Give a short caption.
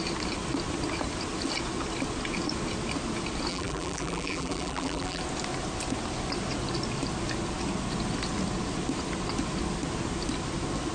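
Sparse small clicks and taps at a dinner table over a steady low hum.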